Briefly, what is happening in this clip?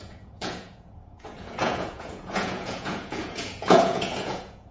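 Small toy cars clattering against one another and a plastic storage bin as a hand rummages through them: a few separate clicks.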